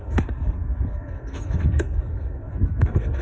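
A football struck and caught in a goalkeeper drill: several sharp thuds of ball on boot and gloves, the loudest near the end as the keeper dives to save, with the thump of his landing on the artificial turf. A steady low rumble of strong wind buffets the microphone throughout.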